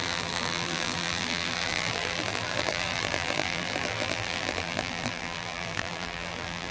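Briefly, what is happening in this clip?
OO gauge model train running on the layout's track.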